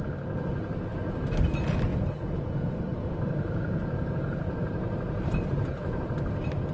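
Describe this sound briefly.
MAN concrete mixer truck's diesel engine and road noise heard from inside the cab while driving at steady speed.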